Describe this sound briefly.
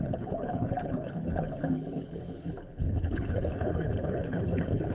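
Scuba diver breathing through an open-circuit regulator underwater.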